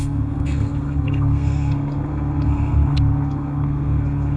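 A small boat's motor running steadily, a low even hum, with faint water gurgling and light ticks along the hull.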